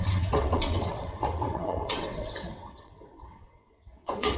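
Metal spatula stirring thick curry gravy in a metal kadai: wet squelching with light scrapes and clicks against the pan over a low hum, dying away after about two and a half seconds. Near the end, one sharp clink of the spatula on the pan.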